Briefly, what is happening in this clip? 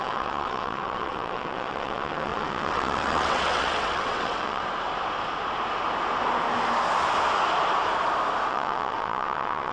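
Road traffic: cars passing one after another.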